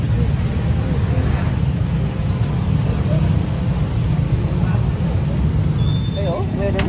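Steady low rumble of street traffic, with faint voices about six seconds in.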